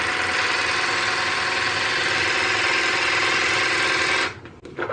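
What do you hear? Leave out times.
Cordless water flosser running.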